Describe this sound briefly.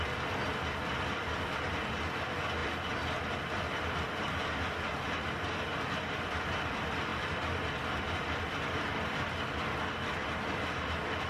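Belt-driven metal lathe, powered from an overhead line shaft, running steadily with a continuous mechanical clatter of gears and belts.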